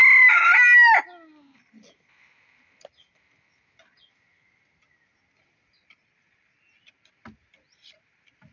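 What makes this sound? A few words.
rooster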